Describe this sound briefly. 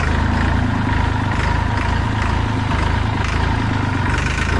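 Massey Ferguson 200 Turf tractor's diesel engine being cranked over by the starter for a long stretch without catching, a low uneven chugging under a steady whine. It fails to fire because fuel is not getting through; the crew suspects a dead transfer pump.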